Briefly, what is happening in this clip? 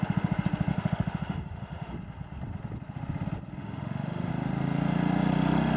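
Sears 600 garden tractor's small engine running as it drives.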